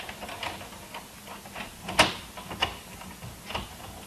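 Irregular clicks and light knocks of stiff electrical wire being pushed and tucked into a metal breaker panel, with one sharper knock about two seconds in.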